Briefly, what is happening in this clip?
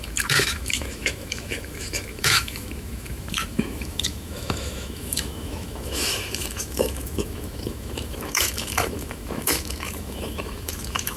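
Close-miked eating of spicy instant noodles: chewing and slurping with many short, sharp crunchy bites.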